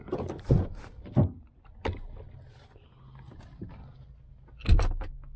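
Clinking and rattling of metal parts being handled, with several sharp knocks, the loudest about four and a half seconds in.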